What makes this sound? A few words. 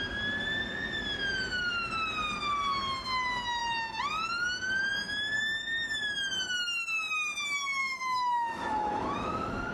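siren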